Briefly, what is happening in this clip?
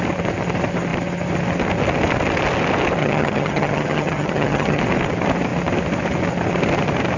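Gyrocopter in flight: the steady drone of its engine and propeller, mixed with wind rush.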